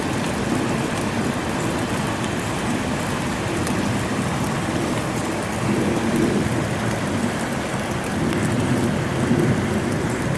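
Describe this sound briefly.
Steady hiss of wet snow falling.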